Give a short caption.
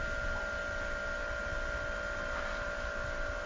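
Steady electrical hum with a faint high whine.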